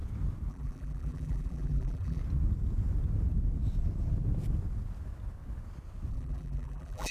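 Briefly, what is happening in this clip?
Wind buffeting the microphone as a steady low rumble, with a few faint ticks.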